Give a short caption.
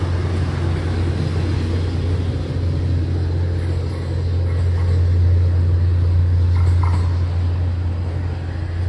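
Steady low rumble of a running vehicle.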